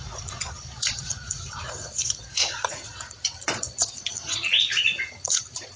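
Close-miked chewing of a mouthful of rice noodles, with soft wet mouth sounds and several sharp clicks spread through it, over a steady low hum.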